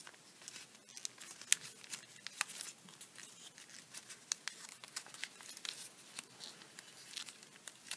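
Origami paper crinkling and crackling faintly as the flaps of a many-layered paper crane are folded and creased by hand, in scattered irregular small clicks with a few sharper ones.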